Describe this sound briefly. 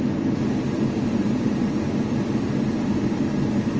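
Fast floodwater rushing steadily over a flooded low-water creek crossing, making a constant low rushing noise with no breaks.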